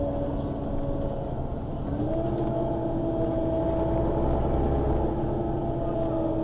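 The rear-mounted engine of a Mercedes-Benz Citaro city bus running while the bus stands still. Its hum steps up in pitch about two seconds in and holds at the higher speed, as the idle rises.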